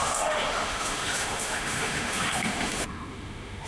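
Water being poured into a glass tumbler, a splashing trickle that stops suddenly about three seconds in.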